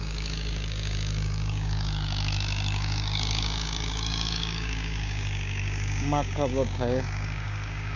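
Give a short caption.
Ford farm tractor engine running with a steady low drone.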